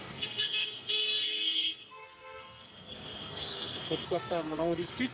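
Street traffic, with a vehicle horn sounding one held note for about a second and a half near the start. A voice talks in the second half.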